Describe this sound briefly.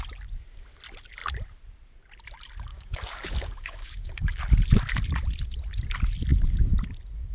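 Footsteps on sand with wind buffeting the microphone.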